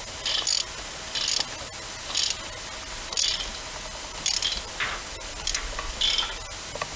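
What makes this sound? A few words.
ratchet wrench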